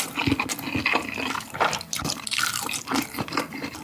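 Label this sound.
eating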